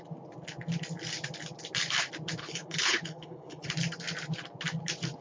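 Trading cards being flipped through and slid against one another by hand: an irregular run of light clicks and swishes, several a second.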